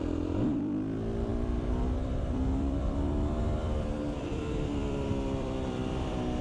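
Husqvarna FE 350 four-stroke enduro engine pulling hard under acceleration: its pitch climbs steadily from about half a second in, then holds and eases slightly toward the end.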